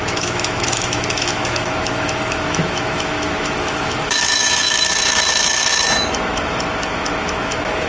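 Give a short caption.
Mechanical wind-up kitchen timer: scattered clicks and ticking as the dial is handled and turned.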